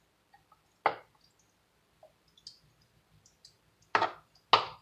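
Wooden spoon knocking against a disposable aluminium foil pan while cooked ground beef is spread in it: three short, sharp taps, one about a second in and two close together near the end, with faint small ticks between.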